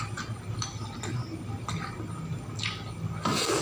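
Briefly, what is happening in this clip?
Metal fork and spoon clinking and scraping against a glass plate while eating noodles, with scattered small clicks throughout.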